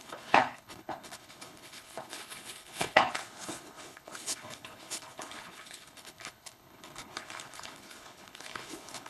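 Foam packing and packing peanuts rustling and crinkling as eggs are worked out of a foam shipping insert and set down on a table, with a few sharp knocks, the loudest about half a second in and another near three and a half seconds in.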